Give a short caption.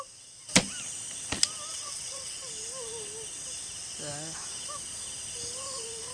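Night ambience of crickets chirping steadily.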